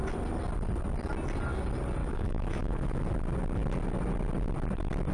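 Road and engine noise inside a moving car's cabin, picked up by a dashcam's microphone as the car moves off through an intersection: a steady low rumble and hiss, growing slightly louder.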